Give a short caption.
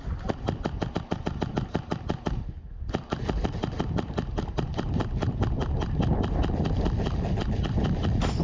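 Airsoft rifle firing on full auto.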